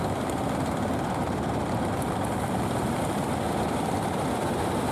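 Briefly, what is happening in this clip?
Steady rushing noise of surf and wind, with the engines of wooden outrigger fishing boats running underneath.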